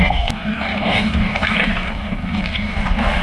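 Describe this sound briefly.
Water sloshing and gurgling at the surface, over a steady low rumble, with scattered sharp knocks and clicks.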